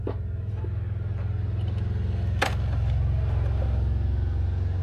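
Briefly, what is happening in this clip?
A steady low rumble, with a few sharp clicks from hands working at the plastic air-intake duct and air box in a truck's engine bay.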